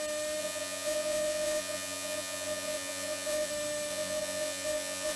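Cessna 182T's engine at takeoff power, heard through the cockpit intercom audio feed as a steady hum of a few pure-sounding tones.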